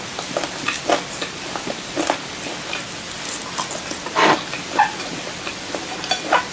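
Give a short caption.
Close-up eating sounds of breaded fried chicken being bitten and chewed: faint, irregular crunches and mouth clicks.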